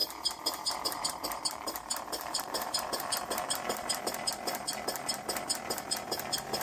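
A model Corliss steam engine built from castings running smoothly, with steady quick beats from its valve gear and exhaust at about six a second. A low steady hum joins in about halfway through.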